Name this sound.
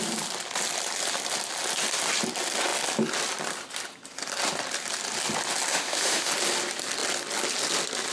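plastic bag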